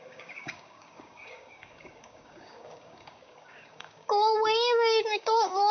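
Near quiet for about four seconds, then a girl's high voice comes in loudly with long, drawn-out notes that waver in pitch.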